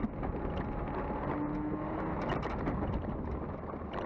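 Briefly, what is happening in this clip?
Car engine heard from inside the cabin, revving hard with its pitch rising and falling under hard driving on dirt, over frequent sharp clicks and knocks.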